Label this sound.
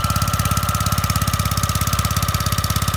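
pump engine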